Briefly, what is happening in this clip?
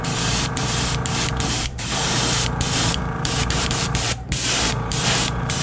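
Airbrush spraying white base-coat paint in many short hissing bursts as the trigger is pressed and released, with a few longer pauses, over a steady low hum.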